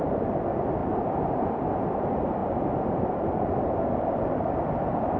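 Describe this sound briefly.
Snowstorm ambience: wind blowing steadily, a deep, even noise without separate gusts or other sounds standing out.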